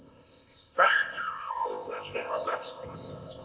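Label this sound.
dog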